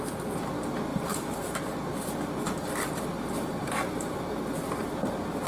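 Hands turning and rubbing raw seasoned chicken legs in a metal baking pan: faint soft squishing and rustling, with a light sharp tap about four and a half seconds in.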